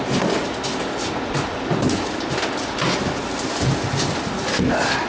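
Cardboard shipping box being opened by hand: a few sharp snaps and knocks as the plastic packing straps are cut and fall away, with cardboard scraping and rustling as the flaps are lifted.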